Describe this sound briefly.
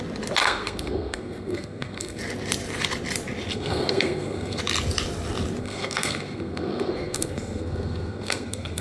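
Paper being peeled and torn by hand, with crinkling and a scatter of sharp clicks and taps.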